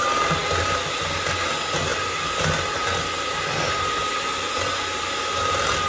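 Handheld electric mixer running steadily with a high whine, its beaters whipping heavy cream in a glass bowl.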